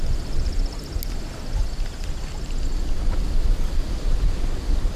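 Wind buffeting the camera microphone: an uneven low rumble. Over the first few seconds there is also a faint, high, rapid ticking whir, and a single click comes about a second in.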